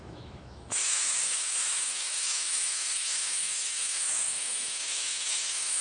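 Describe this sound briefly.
Lematec handheld portable sandblaster gun blasting abrasive media on compressed air at about 60 PSI onto a rusty steel adjustable wrench to strip the rust.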